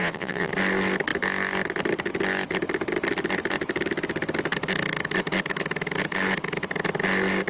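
Stepper motors of a small laser engraver whining and buzzing as they drive the laser head across a PVC card, with a dense rapid ticking and hum tones that switch on and off as the moves change.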